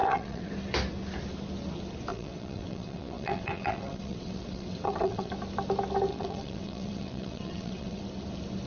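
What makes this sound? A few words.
spoon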